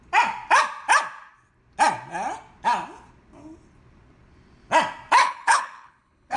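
Small red spitz-type dog barking in four short bursts of two or three sharp barks each, about ten barks in all.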